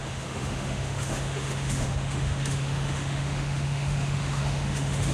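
A steady low motor drone that stops suddenly near the end, over a hiss of wind and a few faint clicks.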